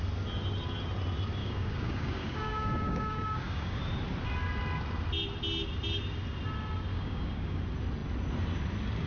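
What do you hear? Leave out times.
Busy street traffic in the rain: three-wheeled auto-rickshaw and car engines running steadily, with short horn toots scattered throughout.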